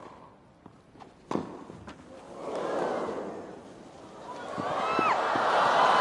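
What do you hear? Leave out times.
A tennis rally on a grass court.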